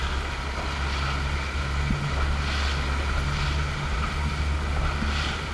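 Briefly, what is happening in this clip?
A boat engine running at a steady pace with water hissing past the hull.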